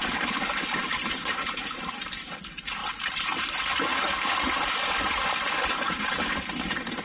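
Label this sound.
water splashing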